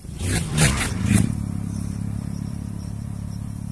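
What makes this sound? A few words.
engine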